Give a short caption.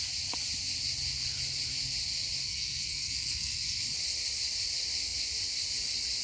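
A dense chorus of summer insects giving a loud, unbroken high-pitched buzz that holds steady throughout.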